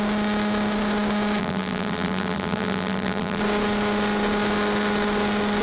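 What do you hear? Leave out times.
Electric motor and propeller of a Wing Dragon 4 RC plane, heard from the camera mounted on the plane.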